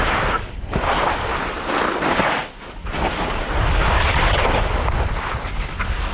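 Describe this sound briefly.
Wind buffeting the camera's microphone at skiing speed, with skis hissing and scraping over snow in swells that come and go with the turns.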